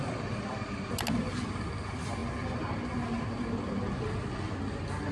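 Classroom room noise: a steady low hum with faint background voices, and a sharp double click about a second in.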